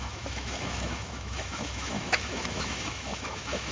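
Sow and newborn piglets grunting softly amid rustling in the straw bedding, with one sharp click about two seconds in.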